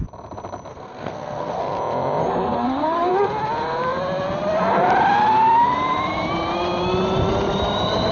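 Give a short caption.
Homemade 15 kW electric bike's motor, run by a Hobbywing Platinum 200A speed controller, whining under hard acceleration.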